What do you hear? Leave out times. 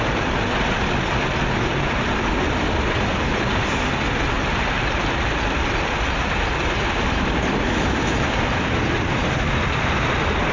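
Jet airliner on final approach: an Airbus A330-200's Rolls-Royce Trent 700 engines at approach power, heard as a steady roar that stays about equally loud while the aircraft closes in.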